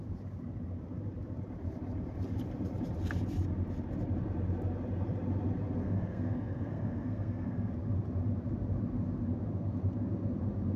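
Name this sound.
car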